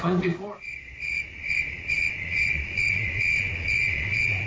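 A cricket chirping steadily, about two short chirps a second, starting suddenly about a second in after a moment of TV speech.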